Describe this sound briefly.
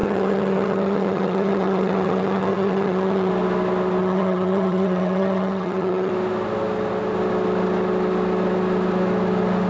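Clausing Kondia knee mill under CNC control running its program.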